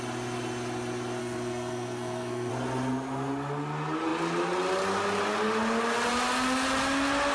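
Nissan GT-R R35 Nismo's twin-turbo V6 through an Armytrix valvetronic exhaust, holding a steady note for about three seconds, then rising steadily in pitch and getting louder as the revs climb under acceleration.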